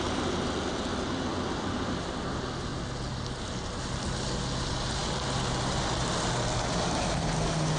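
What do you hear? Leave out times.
A bus and cars passing on a wet road.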